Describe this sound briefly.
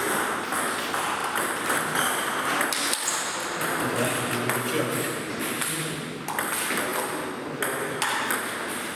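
Table tennis balls clicking again and again off bats and tables in rallies, from this table and the neighbouring ones in the same hall.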